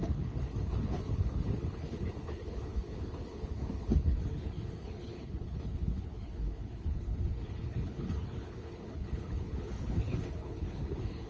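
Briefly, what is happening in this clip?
Express passenger train running at speed, heard from an open coach door: a steady low rumble of wheels on rails with a few sharp clicks from the track.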